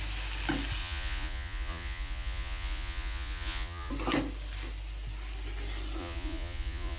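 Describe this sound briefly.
A steel spoon stirring vegetables in a frying pan over a steady frying sizzle, with sharp clinks of the spoon against the pan.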